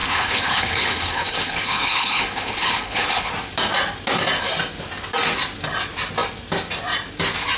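Chopped onion frying in oil with ground spices, sizzling steadily in a small stainless steel saucepan, while a metal spoon stirs it and clicks sharply against the pan several times.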